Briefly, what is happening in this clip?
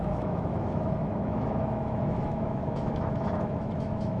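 Hino PDG-KV234N2 city bus driving, its engine and road noise running steadily with a constant whine.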